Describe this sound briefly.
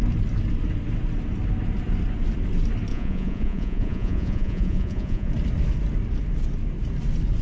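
A moving car's steady low rumble of road and engine.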